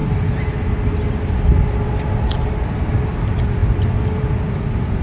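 Low, steady outdoor background rumble with a faint steady hum and a couple of small clicks.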